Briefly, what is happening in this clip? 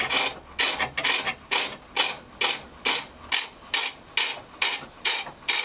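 Hand turning tool cutting a wooden bowl on a foot-powered pole lathe.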